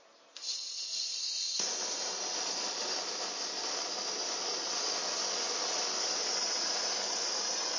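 Gas brazing torch being lit: the gas comes on with a sudden hiss about half a second in, catches with a sharp pop a little over a second later, then burns with a steady loud hiss.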